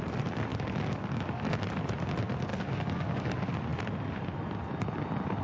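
Aerial fireworks display: many overlapping shell bursts running together into a continuous deep rumble, with frequent sharp crackles and pops scattered through it.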